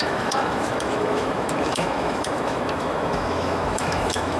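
Click-type torque wrench tightening a wheel-spacer lug nut toward 129 ft-lb: a handful of light, sharp clicks, spread irregularly, as the ratchet works.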